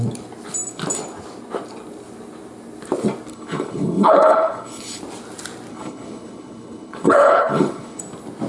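Dogs at play: two loud barks about three and a half and six and a half seconds in and a short one at the very end, with quieter short sounds in between. The barks are playful, not aggressive.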